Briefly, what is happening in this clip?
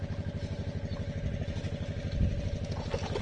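A small engine running steadily at a constant speed, its beat even throughout.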